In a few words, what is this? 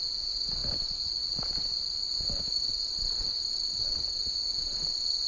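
insects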